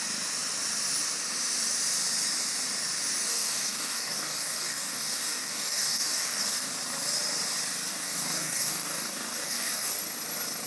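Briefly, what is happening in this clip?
Eurocopter EC135 air-ambulance helicopter running on the ground, with its turbines giving a steady high whine over a loud, continuous rushing noise.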